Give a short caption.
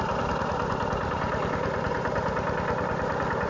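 Kubota RT140 single-cylinder horizontal diesel engine on a two-wheel walking tractor, running steadily with a fast, even chug as the tractor works a rice paddy on cage wheels.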